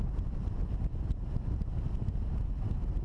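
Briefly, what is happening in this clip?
Airflow rushing over the microphone of a camera mounted on a hang glider in flight: a steady, loud, low rumble of wind noise.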